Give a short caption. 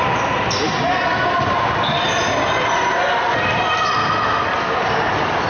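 Basketball game in a gym: a ball bouncing on the hardwood floor amid continuous shouting and calling from players and spectators, echoing in the large hall.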